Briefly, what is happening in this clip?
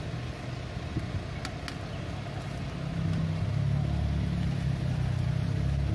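Motor vehicle engines running close by.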